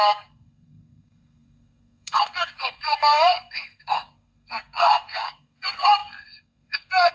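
Bender's recorded robot voice speaking short phrases: one phrase at the start, then, after a pause of about two seconds, a quick run of further phrases. The voice sounds thin and telephone-like.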